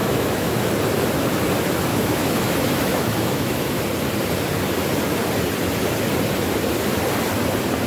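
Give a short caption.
Water cascading over rocks right at the microphone: a loud, steady rushing that does not change.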